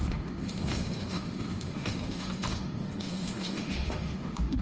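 A bunch of keys jangling and clicking as a door is locked with a key, with a few sharp separate clicks from the key and lock.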